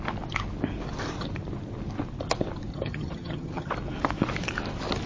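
A person chewing a mouthful of cheesesteak, with scattered small mouth clicks and smacks.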